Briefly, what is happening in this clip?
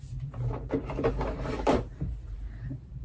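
Handling noise of a box and its contents being fetched and lifted out.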